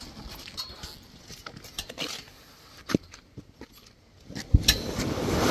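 Light clinks of metal hooks against a tent's metal pipe frame while a canvas cover is fastened to it, then heavy canvas rustling that swells near the end.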